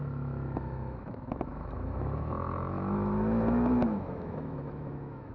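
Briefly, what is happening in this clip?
BMW G 310 GS single-cylinder engine pulling hard in first gear at full throttle, its pitch rising.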